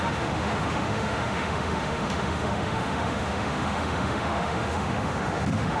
Willoughby St, Brooklyn, NY, USA - Street ambiance near a pizza joint
Street ambiance next to a pizza joint, Brooklyn Downtown.